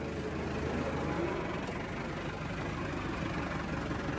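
Massey Ferguson 385 tractor's four-cylinder diesel engine running steadily while it pulls a spring-tine cultivator through the soil.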